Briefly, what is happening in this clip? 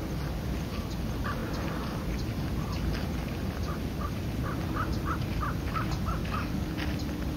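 A crow cawing faintly.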